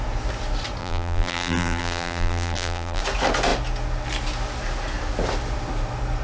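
Plastic VHS cassette cases clattering and knocking as they are pulled from and pushed back into a wooden shelf rack, a handful of separate knocks over a steady electrical hum. The sound cuts off suddenly near the end.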